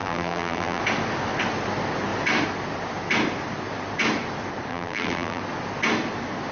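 Steady rushing of a fast river, with a series of sharp knocks on top: two single ones, then six at an even beat of about one a second.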